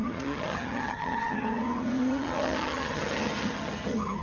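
BMW E30's engine revving hard as the car slides around the slalom cones, its tyres squealing on the tarmac. The engine note climbs in the first half second, holds high with small wavers, and drops about four seconds in.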